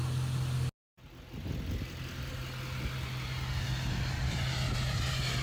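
Truck engine running steadily, cut off abruptly about a second in. After a brief gap, a rising rush of road-vehicle noise slowly grows louder.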